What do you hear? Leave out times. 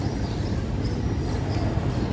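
Steady low outdoor rumble, with faint short high chirps scattered through it.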